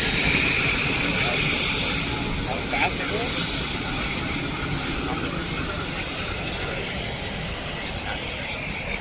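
Twin rear-mounted turbofan engines of a business jet running as it moves off down the runway, a broad jet noise that slowly fades as the aircraft draws away.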